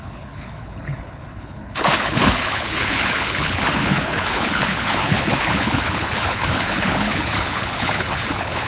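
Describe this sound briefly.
A swimmer diving into a pool.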